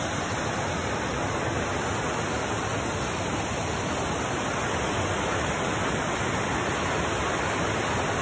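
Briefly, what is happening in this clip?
Creek water spilling over a small stone weir into a pool, a steady rushing of falling water.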